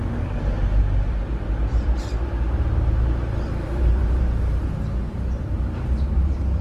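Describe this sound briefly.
A low rumble.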